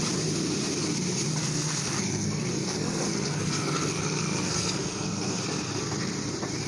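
ZCU20 (GE U20C) diesel-electric locomotive's engine running steadily and loudly as it hauls the train away at low speed.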